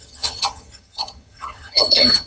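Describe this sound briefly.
Scattered sharp clicks, taps and light rubbing as a long PVC window profile is handled and positioned on the table of a double-head profile cutting saw.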